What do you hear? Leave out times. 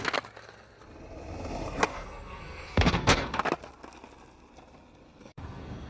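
Skateboard wheels rolling on pavement, broken by sharp clacks of the board striking the ground.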